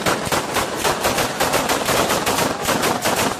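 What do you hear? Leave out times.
Batteria alla bolognese: a long chain of firecrackers strung along ropes going off in a rapid, continuous crackle of bangs.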